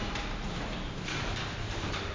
Sound effects > Human sounds and actions
Male footsteps walking in flip-flops on a tiled floor, then coming to a halt. Echoey ambience. The Zoom H2essential recorder was used to record this sound.